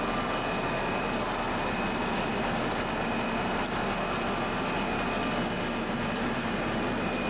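Steady mechanical noise of a running PS plastic sheet extrusion line and its centrifugal air blowers, with a constant high whine over a low hum.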